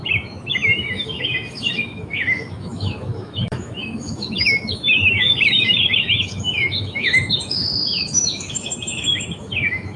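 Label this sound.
birds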